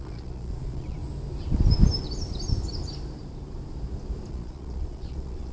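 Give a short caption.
Outdoor park ambience with a low wind rumble on the microphone.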